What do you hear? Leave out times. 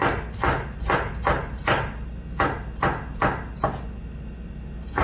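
Chef's knife mincing garlic cloves on a wooden cutting board.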